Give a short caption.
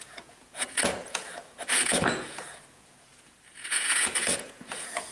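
A sharp bench chisel, pushed by hand, paring wood from the bottom of a dovetail socket. Four short slicing strokes.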